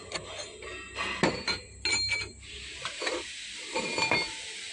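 Steel clutch plates from a crane clutch pack clinking and knocking against one another as they are handled, several knocks with a short metallic ring. A steady hiss comes in about halfway through.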